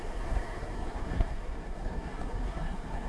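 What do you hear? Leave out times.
Kawasaki Versys-X 300's parallel-twin engine running at a steady cruising speed, with a heavy rumble of wind noise on the microphone.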